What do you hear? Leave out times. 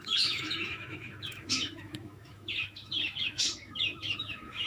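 Tailorbird nestlings cheeping from the nest.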